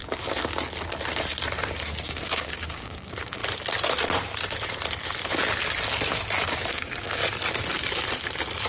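Plastic trading-card packaging crinkling and crackling as it is handled and pulled at by hand, a continuous rustle broken by sharp snaps, the sharpest about four and a half seconds in.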